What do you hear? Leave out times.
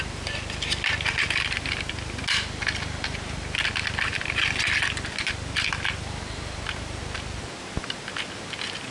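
Light plastic clicks and rattles, coming in irregular clusters, as a Plarail toy train car's plastic body, chassis and wheels are handled and worked on by hand.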